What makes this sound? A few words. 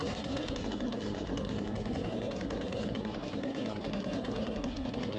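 chainsaw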